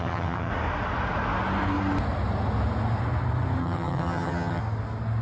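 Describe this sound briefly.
A car engine accelerating away.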